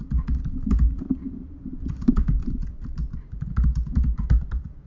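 Typing on a computer keyboard: an irregular run of key clicks, with a brief lull near the middle.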